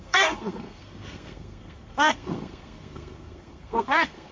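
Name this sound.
cat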